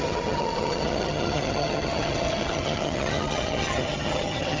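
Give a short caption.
New York City subway train running on the elevated tracks.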